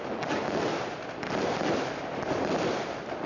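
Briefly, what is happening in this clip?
Fireworks Crazy Category 3 combination Roman candle barrage firing continuously.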